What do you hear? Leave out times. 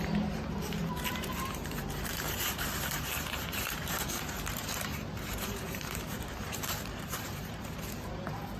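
Paper wrapping on a small bouquet crinkling and rustling as it is pressed and adjusted by hand.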